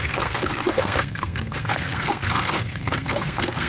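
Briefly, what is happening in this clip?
Wet sand-cement chunks crumbled by hand in a basin of water: dense, crunchy crackling with splashing and trickling water.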